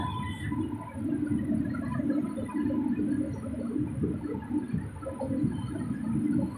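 Passenger train running, heard from on board: a low, uneven rumble and rush of the coach moving along the track.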